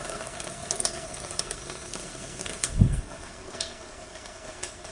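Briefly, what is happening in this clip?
Thin stream of tap water running steadily from a kitchen faucet into a stainless steel sink, with small irregular clicks as a cat laps from it. Later the water sound is gone and there are two short dull thumps.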